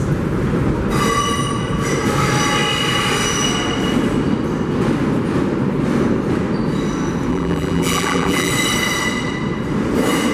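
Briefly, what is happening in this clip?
New York City subway D train running through the tunnel and into the station, with a steady rumble and spells of high-pitched wheel squeal on the curved track.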